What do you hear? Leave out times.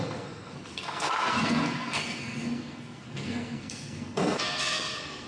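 Kitchen handling sounds: a refrigerator door being opened with knocks and clinks.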